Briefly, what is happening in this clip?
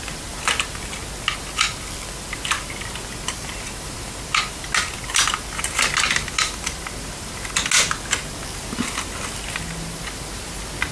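A screwdriver and small metal parts clicking and tapping irregularly against the timer's metal mechanism plate while screws are worked.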